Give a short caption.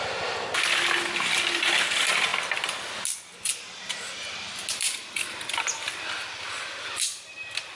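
Dry sticks snapping and cracking by hand, a string of sharp cracks.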